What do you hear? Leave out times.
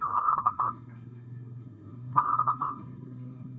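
Zebra dove (perkutut) cooing.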